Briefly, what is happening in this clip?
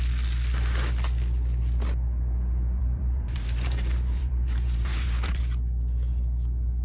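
Bubble wrap crinkling and rustling in the hands as a camera body is unwrapped, in two long spells, over a steady low hum.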